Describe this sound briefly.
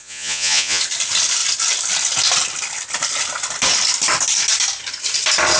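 Clear plastic bag of aquarium-filter fittings being handled and opened, the plastic crinkling continuously.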